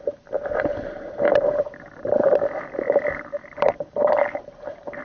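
Muffled underwater sound picked up by an action camera in its waterproof housing: uneven sloshing and rushing of water with a steady low hum, broken by a few sharp clicks and knocks.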